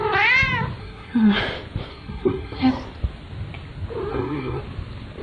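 Cat meowing: about six short meows, one after another, the longest a wavering call about four seconds in.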